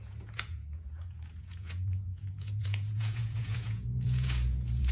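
Thin Bible pages being leafed through by hand: irregular papery rustles and flips, getting louder and busier about halfway through, over a steady low hum.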